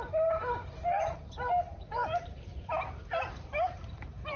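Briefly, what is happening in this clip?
A pack of rabbit beagles baying as they run a rabbit's trail.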